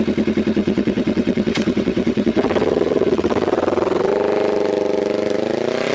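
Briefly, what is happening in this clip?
2016 Kawasaki Vulcan S 650's parallel-twin engine through a Danmoto Highwayman aftermarket exhaust: idling.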